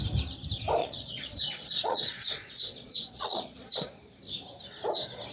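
Aseel chicks peeping in quick, high cheeps, several a second, with the mother hen clucking low every second or so.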